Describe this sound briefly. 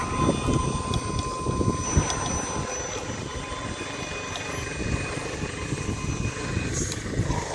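Brushless motor and drivetrain of an Axial SCX10.2 scale crawler whining as it crawls up rock.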